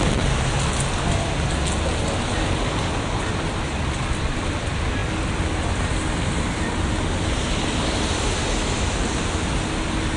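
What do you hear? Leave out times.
Steady rain pattering on an umbrella overhead and falling on a wet city street, over a low rumble of traffic.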